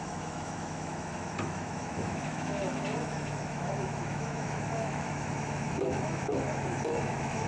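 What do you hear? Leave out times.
Small DR class 102 diesel shunting locomotive running as it pushes a coupled electric locomotive, its engine drone growing steadily louder as it draws near.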